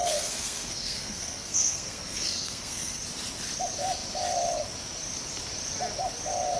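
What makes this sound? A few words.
dove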